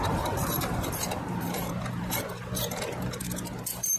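Hand socket ratchet clicking in irregular runs as a 12 mm bolt is loosened on a scooter's swing arm, with a ringing metal clink about four seconds in as a tool or bolt is set down on the tile. A steady low hum runs underneath.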